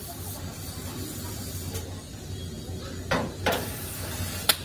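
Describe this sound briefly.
Hammer striking the steel frame of an excavator cabin: a few scattered blows over a steady low hum.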